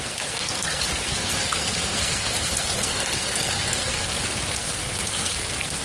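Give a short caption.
Heavy rain falling steadily, a dense even hiss with scattered sharp ticks of drops striking nearby surfaces.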